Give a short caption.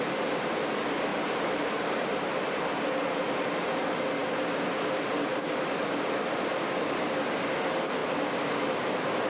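Dryer blowers of a Mark VII Aquajet GT-98 in-bay car wash running steadily: a constant rush of air with a steady hum.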